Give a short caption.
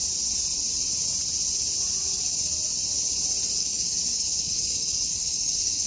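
A steady, dense, high-pitched chorus of cicadas shrilling in summer heat.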